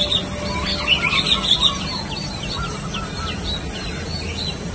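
Small birds chirping, with quick, high chirps repeated several times a second over a steady low background rumble.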